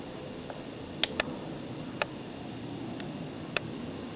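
Cricket chirping in a steady high-pitched rhythm, about four chirps a second, with a few sharp clicks scattered through.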